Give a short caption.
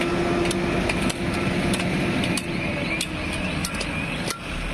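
Diesel engines of earthmoving loaders working in snow: a steady engine hum with scattered clanks and knocks.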